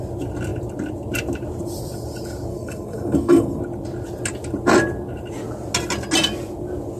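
Hand wrench clinking and knocking against metal bolts and fittings on a tractor engine, a few sharp strikes with the loudest two about three and a half and five seconds in, over a steady low hum.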